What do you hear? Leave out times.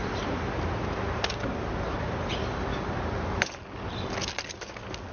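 A blue jay flying in and landing on a plastic feeder dish.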